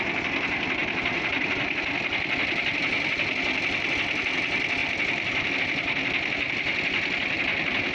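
Al-Ghazi Fiat 480 tractor's three-cylinder diesel engine idling steadily, heard close to the engine as an even, fast clatter.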